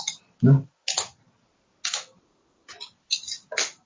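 About eight short, sharp clicks of computer input (mouse or keyboard), irregularly spaced, made while the pen annotations are being wiped from the lecture slide.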